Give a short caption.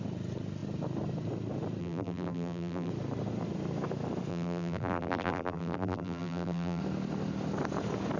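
Yamaha NMAX V2 scooter's engine pulling away and riding at about 30 km/h, with rushing wind and road noise over the engine while moving.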